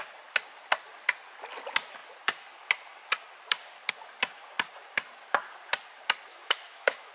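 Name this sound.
bamboo pole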